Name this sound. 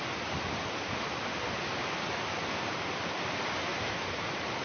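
rain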